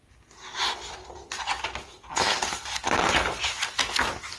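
Paper rustling as the pages of a picture book are handled and a page is turned, loudest about three seconds in.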